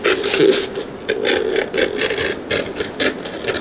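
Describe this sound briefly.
Quick, repeated scraping strokes of a hand tool worked over an old leather boot.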